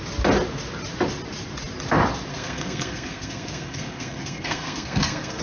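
A few scattered knocks and taps on a kitchen countertop as paratha dough and filling are handled, four in all, the loudest about two seconds in.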